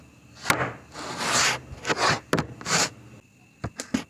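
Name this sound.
sanding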